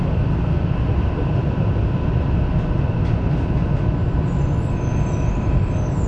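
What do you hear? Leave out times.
Tokyo Metro Marunouchi Line train running, heard from on board: a steady rumble of wheels and running gear with a faint steady whine.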